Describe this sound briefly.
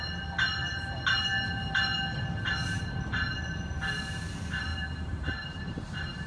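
NJ Transit multilevel push-pull train arriving with its ALP-45DP locomotive pushing at the rear.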